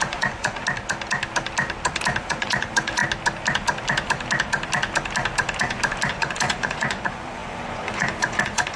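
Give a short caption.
Socket ratchet clicking rapidly and evenly as it is worked back and forth on the alternator rotor bolt of a seized 1971 Honda CB350 engine, the pawl ticking on each return stroke.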